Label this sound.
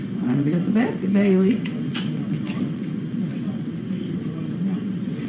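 voice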